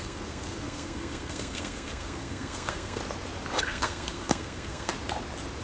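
Footsteps on a forest floor, with a few sharp, separate snaps of twigs breaking underfoot. The loudest snap comes about four and a half seconds in.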